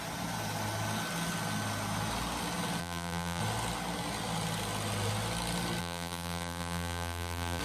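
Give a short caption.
Neato Botvac D-series robot vacuum running, its motors giving a steady hum with a thin high whine above it. The low part of the hum swells and fades now and then as it works.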